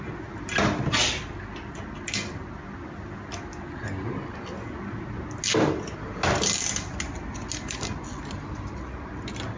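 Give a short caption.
Several sharp knocks and clinks as glass whisky bottles are handled and opened over a stainless steel sink.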